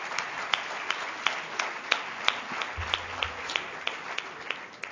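Audience applauding, with a few sharp individual claps standing out, dying away near the end.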